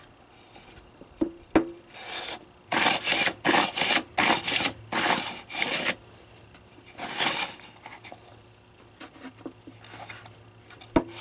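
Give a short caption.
Scraping, rubbing and light clicking of hands and a screwdriver working on an ATV's recoil starter housing and reel.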